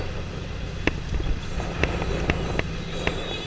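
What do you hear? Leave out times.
Motorcycle engine running at low speed, a steady low hum, with many short sharp crackles scattered through it.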